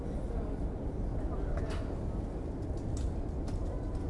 Airport Nice Cote D'Azur (NCE), Rue Costes et Bellonte, Nice, France - Waiting at baggage reclaim
Waiting for the bags to turn up on the carousel, I found myself listening to how quiet the space was, comparatively. Folk waited patiently, a bit bored, listless in the heat, and the carousel didn't have any of the normal shrieks, squeaks, or bangs, but purred quite quietly along, bringing people their luggage in a leisurely way.